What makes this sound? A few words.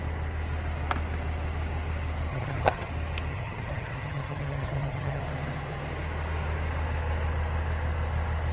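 engine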